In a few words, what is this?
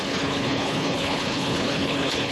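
engine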